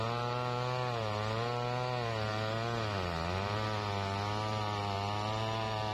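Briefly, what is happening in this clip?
Large two-stroke chainsaw (a Stihl 070) at full throttle, ripping lengthwise along a big hardwood log. The engine note wavers up and down continuously as the chain bogs and recovers in the long cut, dipping deeper a couple of times.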